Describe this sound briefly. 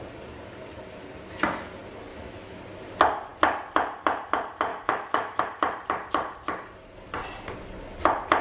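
Kitchen knife slicing sweet peppers into thin strips on a wooden chopping board, each cut ending in a sharp knock of the blade on the board.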